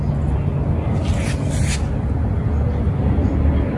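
A steady low hum throughout, with a brief rustle of leaves between about one and two seconds in as a lemon tree branch is handled.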